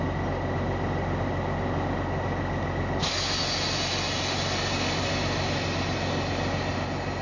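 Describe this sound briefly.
DR1A diesel multiple unit pulling out and rolling past slowly.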